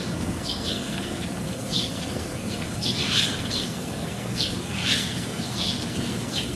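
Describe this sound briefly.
Small birds chirping, with short high calls repeating all through, over a steady low hum.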